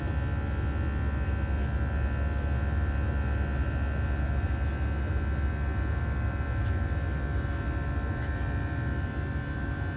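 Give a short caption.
Airbus A319 cabin noise in the climb after take-off: steady jet-engine and airflow drone heard from inside the cabin, a deep rumble with a few steady whining tones above it.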